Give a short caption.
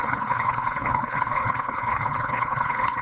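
Motorcycle engine running steadily, with constant road and wind noise.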